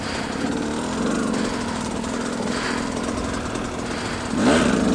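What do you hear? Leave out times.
Dirt bike engine running at low speed over rough ground, the throttle worked on and off to ease the bike through jolts, with scattered knocks and clatter from the bike.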